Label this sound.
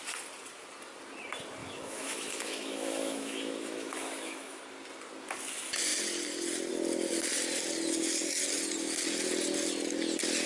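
small engine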